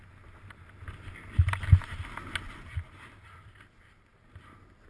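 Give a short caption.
Snow hissing and scraping in surges under a rider going fast through glades, with low thumps and a few sharp knocks as bumps jolt the action camera.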